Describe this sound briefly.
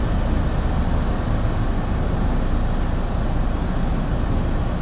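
Steady low rumble of road traffic on a residential street.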